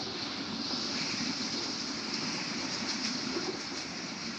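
Steady running noise of a moving passenger train heard from inside a carriage: an even rumble of wheels on rail with a rushing hiss above it.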